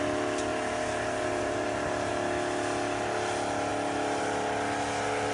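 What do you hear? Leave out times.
Diesel engine of a huge articulated four-wheel-drive tractor running hard while it pulls a heavy load, growing gradually louder as it draws closer.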